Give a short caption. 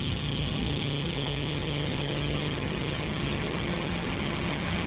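V8 engines of a 2016 Camaro SS and a turbocharged 2000 Mustang GT running side by side at highway speed, under heavy wind rush on a camera mounted outside the car.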